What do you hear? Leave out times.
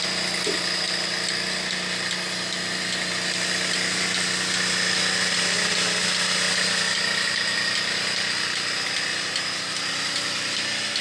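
Portable milking machine running steadily: a small engine driving its vacuum pump, with a light regular ticking over the steady drone.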